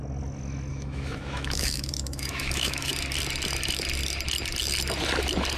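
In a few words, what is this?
fishing reel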